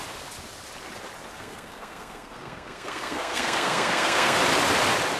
Sound effects > Human sounds and actions
MALLORCA BEACH 07
Recorded on a small beach on the south of the Island. Some waves and some sounds of the water hitting against rocks. People can be heard sometimes down the beach. Recorded with a Zoom H6 and compressed slightly
mallorca, beach, waves